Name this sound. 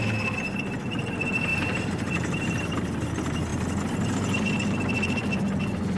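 armoured vehicle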